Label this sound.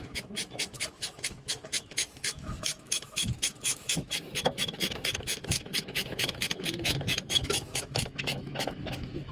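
hand tool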